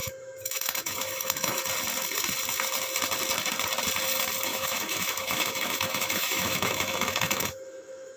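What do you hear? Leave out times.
Stick-welding arc from an Ingco 130 A inverter welder burning a 2 mm electrode.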